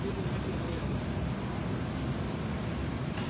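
Steady low background din of a commercial kitchen, with one faint clink near the end.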